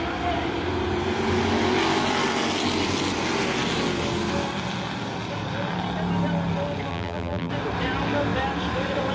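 A pack of street stock race cars' V8 engines running at low speed together, a steady multi-engine rumble with pitches drifting up and down as the field rolls in formation behind the pace truck.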